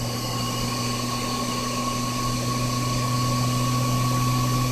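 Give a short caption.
Freshly repaired Saccardo high-speed electrospindle running steadily under a variable-frequency drive, a low hum with a steady high whine over it.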